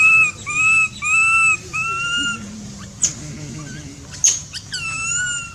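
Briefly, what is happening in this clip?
Baby long-tailed macaque crying.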